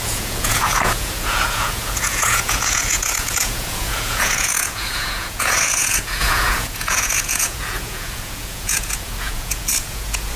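Scissors cutting through fabric, trimming the excess close along the edge of a lampshade liner panel in faint, irregular snips and scrapes.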